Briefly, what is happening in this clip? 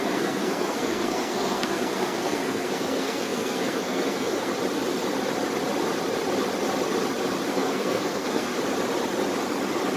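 Steady, even noise heard from inside a Tatra T3SU tramcar, strongest in the low-middle range, with no distinct knocks, clicks or rail joints.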